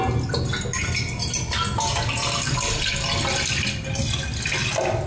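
A mug of water poured out, splashing and trickling for several seconds, with a single sharp knock near the end.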